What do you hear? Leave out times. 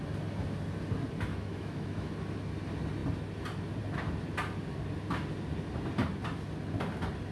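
Indesit IDC8T3 condenser tumble dryer running: a steady low motor and fan hum as the drum turns. Irregular light clicks and knocks come from the load tumbling in the drum.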